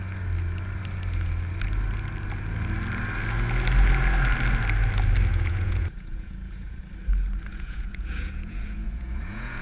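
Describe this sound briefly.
Ski-Doo 1200 4-TEC four-stroke snowmobile engine running under throttle in deep powder, its pitch rising and falling.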